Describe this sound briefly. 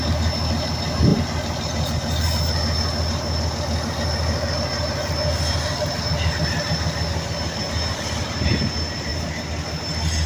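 Fire engine idling steadily close by.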